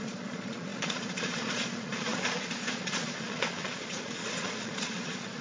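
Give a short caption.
Caterpillar hydraulic excavator's diesel engine running steadily while it demolishes a wood-frame house.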